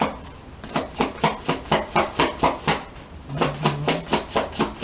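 A deck of cards being shuffled overhand by hand: quick, regular card slaps about four a second, with a short pause around the middle.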